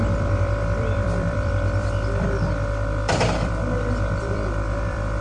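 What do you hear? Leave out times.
Steady steam hiss with a high ringing tone from miniature steam locomotives, over a low hum.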